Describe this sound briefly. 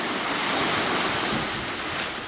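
Sea waves washing with wind buffeting the microphone.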